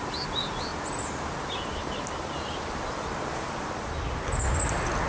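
A few small birds chirp faintly against a steady outdoor hiss. A low rumble builds on the microphone from about four seconds in.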